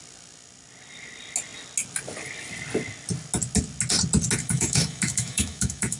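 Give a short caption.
Typing on a computer keyboard: a few single clicks.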